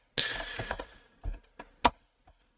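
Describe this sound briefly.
Sparse keystrokes and clicks on a computer keyboard during code editing, with breathing close to the microphone.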